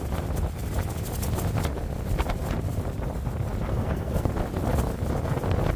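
Strong wind buffeting the microphone: a loud, gusting low rumble, with scattered light clicks over it.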